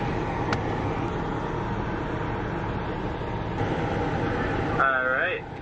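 Steady running noise of a car heard from inside its cabin. A short voice comes in near the end.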